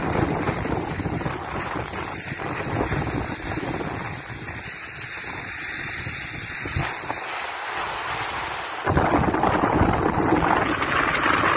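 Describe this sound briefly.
Wind rushing over a moving phone microphone and skis hissing and scraping over packed snow while skiing downhill.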